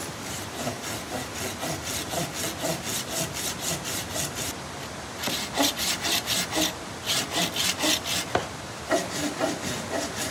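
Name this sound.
hand saw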